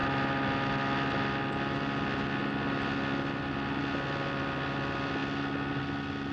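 Small outboard motor running at a steady speed, its pitch holding level throughout.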